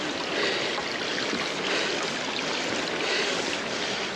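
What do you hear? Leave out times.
Steady rush of flowing water from a stream or waterfall, with irregular crunching footsteps on the path.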